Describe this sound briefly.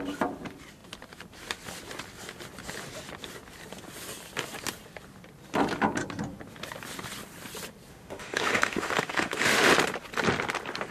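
Nylon dry bag and stuff sacks rustling and crinkling in irregular bursts as camping gear is unpacked and a blanket is pulled out, with a few short knocks of items set down on the wooden deck.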